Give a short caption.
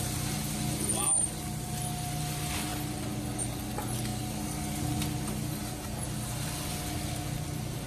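Steady hum and low rumble of a 50-horsepower H-50 hybrid dual-shaft industrial shredder running.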